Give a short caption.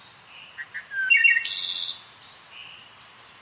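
Songbirds singing outdoors.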